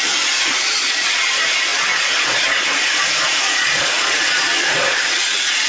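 Angle grinder cutting into 3/16-inch steel plate, a steady hiss of the wheel on the metal.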